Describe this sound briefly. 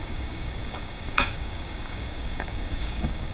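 Handling noise from a small clear plastic shipping vial.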